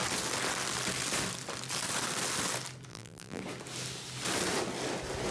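Clear plastic bags crinkling as they are handled, a dense rustle for about three seconds, then quieter, with one short rustle near the end.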